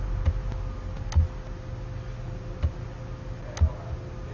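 Computer mouse button clicking: four short, sharp clicks spaced unevenly over about four seconds, over a low steady background hum.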